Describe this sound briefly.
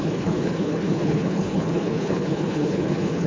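Steady low rushing drone of background machinery, even and unchanging, with no distinct tool sounds.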